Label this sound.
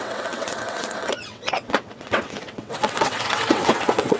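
dishwashing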